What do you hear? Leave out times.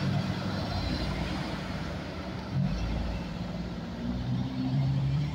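A car driving past close by: engine hum and tyre noise on the road building up, holding, and fading away.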